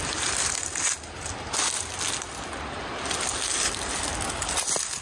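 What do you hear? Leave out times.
Footsteps crunching through dry leaf litter, needles and twigs on a forest floor, with a few sharper cracks of snapping sticks.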